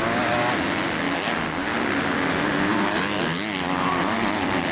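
Several MX2 motocross bikes' 250cc four-stroke engines racing on track. Their pitches overlap and rise and fall as riders throttle on and off through the corners.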